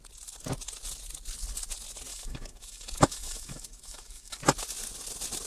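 Plastic bubble wrap crinkling and crackling as it is unwrapped from a pen by hand, with sharper snaps about three seconds in and again near five seconds.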